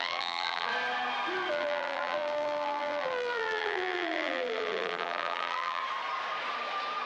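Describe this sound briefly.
A basketball being dribbled on a hardwood gym floor during live play, with spectators' shouting and chatter echoing in the gymnasium.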